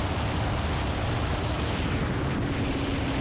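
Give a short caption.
Sport motorcycle riding at speed with heavy wind noise on the microphone.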